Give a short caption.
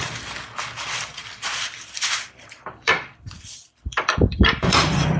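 Plastic courier bags and bubble wrap crinkling and rustling as they are handled and cut open with scissors.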